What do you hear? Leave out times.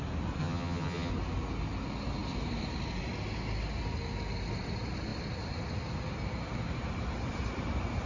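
Diesel engines of MCI highway coach buses running as they pull out and drive past close by, a deep steady rumble over general traffic noise.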